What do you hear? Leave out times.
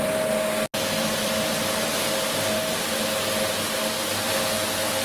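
Cleanvac BRS260 four-brush automatic carpet washing machine running: its electric gear motors give a steady hum while the rotating brush discs scrub the soaked carpet with a constant wet swishing noise.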